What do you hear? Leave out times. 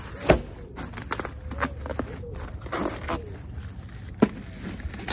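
Ice cubes crunching and rattling in rough bursts, with a few sharp knocks, as bagged ice is broken up and handled into a plastic cooler for an ice bath.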